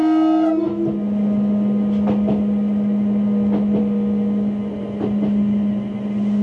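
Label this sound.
train horn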